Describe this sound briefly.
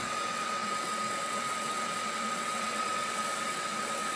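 A small handheld heat gun running: a steady rush of air with a constant high whine from its fan motor.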